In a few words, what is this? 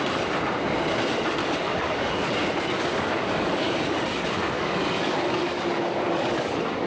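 passenger train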